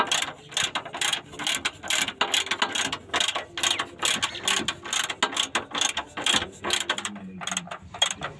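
Hand ratchet wrench clicking in quick, uneven runs of strokes as the lower control arm bolts are tightened.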